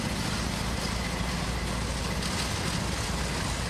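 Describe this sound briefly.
CSX freight train passing at close range: diesel locomotives rumbling by.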